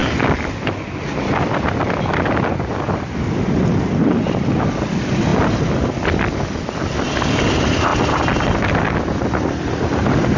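Wind buffeting the microphone of a phone carried on a moving motorcycle, over a steady rush of engine and road noise.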